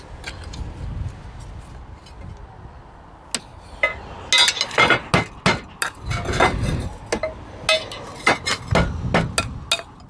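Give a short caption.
Roof tiles clinking and knocking against one another and the metal flashing as they are laid by hand.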